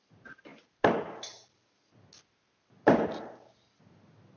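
Steel-tip darts striking a bristle dartboard: two loud thuds about two seconds apart, each ringing briefly, with a few faint knocks between.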